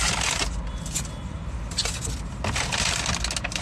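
Paper fast-food bag rustling and crinkling in irregular bursts as a hand rummages inside it, over a low steady hum.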